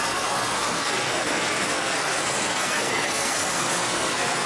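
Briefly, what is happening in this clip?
Electric 2WD short-course RC trucks racing on a dirt track: a loud, steady hiss of motors and tyres.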